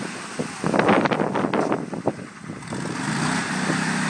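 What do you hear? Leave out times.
Argo 8x8 amphibious ATV's engine running.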